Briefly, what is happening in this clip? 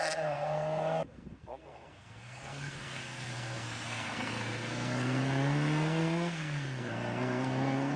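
Historic rally cars' engines revving hard as they drive through a junction on a tarmac stage, the pitch climbing and dropping with each gear change and lift. Several cars pass in turn, each cut off abruptly.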